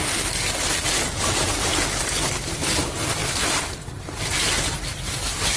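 Rustling and crinkling of dry, papery pumpkin leaves and stems being brushed, in irregular surges several times over.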